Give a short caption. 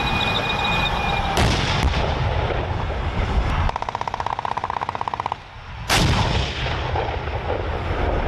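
Live-fire range sound of M1 Abrams tanks: a continuous heavy rumble broken by gunfire.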